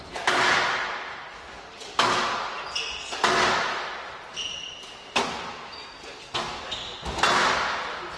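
Squash rally: the ball smacks off rackets and the court walls about six times, each hit ringing on in the enclosed court, with brief squeaks of court shoes in between.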